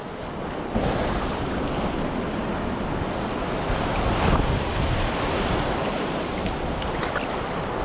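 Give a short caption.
Sea swell surging and breaking white over a low rocky reef, mixed with wind rushing on the microphone.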